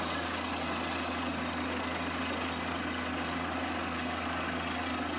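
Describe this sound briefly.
Borewell drilling rig's heavy engine running steadily and loudly, with a regular low pulse under the drone.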